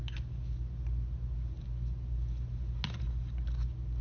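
Plastic Prismacolor markers knocking together as they are gathered up and put away: a few light clicks, the sharpest about three seconds in, over a steady low hum.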